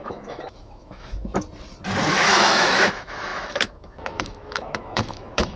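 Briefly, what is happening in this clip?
Handling noises of a camper interior being packed up.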